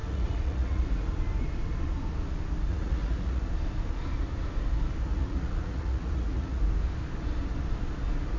Düsseldorf, railway crossing
An intense knot point of railway traffic. trams and different types of trains passing by in different speeds.
soundmap nrw - social ambiences and topographic field recordings